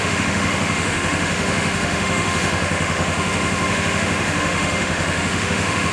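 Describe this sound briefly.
Yamaha SR500's single-cylinder four-stroke engine idling steadily at an even pace.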